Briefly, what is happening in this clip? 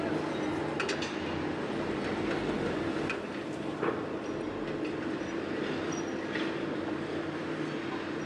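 Construction site noise: machinery running steadily with a constant low hum.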